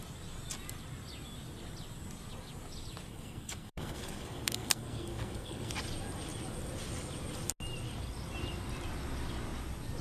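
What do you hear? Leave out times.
Outdoor ambience: a low wind rumble on the microphone under a steady high-pitched drone, with a few faint clicks and chirps.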